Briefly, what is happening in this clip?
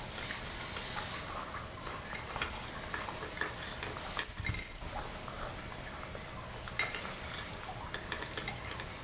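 Cats eating from food bowls close by: scattered small clicks and clinks of food and teeth against the bowls.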